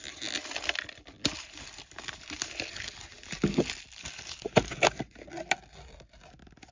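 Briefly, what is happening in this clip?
Packaging crinkling and tearing as a paper cup of instant ramen is unwrapped and its lid peeled back.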